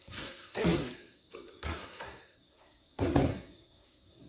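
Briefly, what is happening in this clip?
Tools being set down and shifted on a steel work table.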